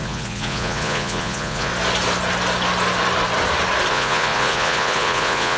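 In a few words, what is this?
waterfall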